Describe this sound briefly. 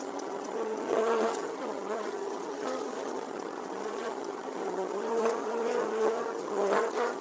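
Bee buzzing.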